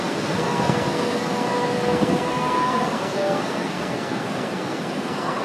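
Ocean surf washing over the rocks: a steady rushing noise of breaking waves. Faint held tones sound through it from about half a second to three and a half seconds in.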